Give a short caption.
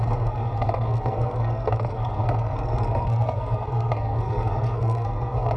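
Steady rolling rumble and wind noise from a bicycle riding along a paved path, with tyre and road vibration carried up through the handlebar mount into the camera. It runs unbroken and loud, with a strong low hum under it.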